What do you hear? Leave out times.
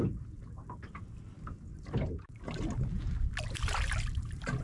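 Water splashing and sloshing against the side of a small boat as a hooked fish is held at the surface, with a few knocks on the hull and two loud splashes.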